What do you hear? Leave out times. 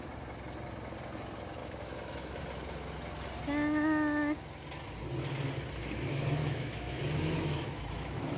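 Engine of an SUV running close by as it drives up the street.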